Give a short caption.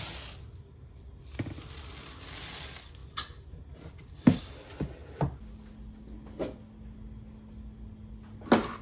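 Hard plastic knocks and clicks of a rice storage bin's lid being lifted and set back, with stretches of rustling and scraping in between.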